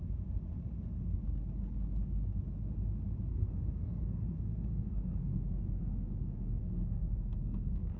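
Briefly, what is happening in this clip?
A car heard from inside the cabin, its engine idling steadily under a fast, even ticking.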